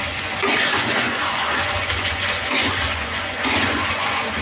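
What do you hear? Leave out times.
A metal spatula stirring and scraping around a wok, with frequent clicks against the pan, over a steady sizzle of chicken pieces, onions and capsicum frying in oil.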